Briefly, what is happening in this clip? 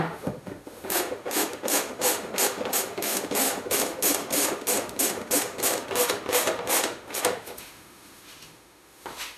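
Knocks and rubbing of the plastic CVT cover on a Can-Am Outlander 500 as it is seated against its gasket.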